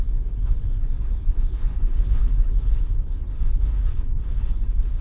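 Steady low rumble of ship engine-room machinery, with a few faint clicks as the burner's metal parts are handled in the vise.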